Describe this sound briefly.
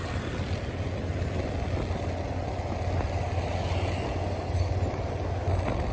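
Diesel engines of large sleeper coaches running as they move along the road: a low rumble that swells and drops back in stretches.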